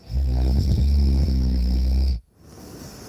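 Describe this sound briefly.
A person snoring extremely loudly in sleep.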